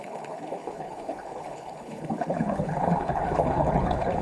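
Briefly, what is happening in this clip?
Scuba regulator exhaust bubbles gurgling and rushing, heard through an underwater camera's microphone.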